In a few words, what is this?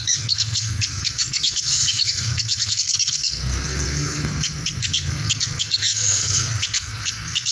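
sunbird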